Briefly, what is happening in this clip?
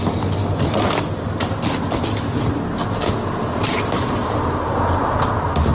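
Cardboard LP record sleeves being handled and swapped: faint, irregular taps, slides and rustles, over a low steady hum.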